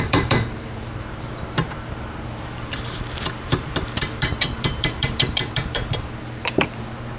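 Light metal-on-metal taps, a small hammer tapping a pin out of a Krag-Jørgensen rifle's receiver at the trigger. A quick run of about six taps comes first, then a longer run of about five taps a second from about three and a half seconds in, then two more.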